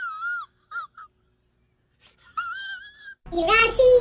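A high-pitched, wavering wailing cry, heard twice: once in the first second with a couple of short yelps after it, and again near the end.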